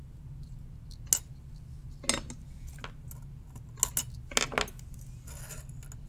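Flush cutters snipping the wire leads of through-hole components on a circuit board: about half a dozen sharp clicks, several in quick succession about four seconds in, over a low steady hum.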